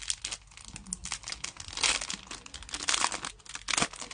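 Clear plastic card sleeve crinkling and crackling as a handmade card is pulled out of it: irregular crackles, loudest about two and three seconds in.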